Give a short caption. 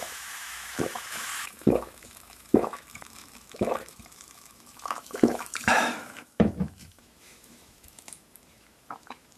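Cola poured from a plastic bottle into a glass mug.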